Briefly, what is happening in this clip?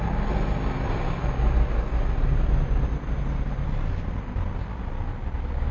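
Steady low rumble of road traffic.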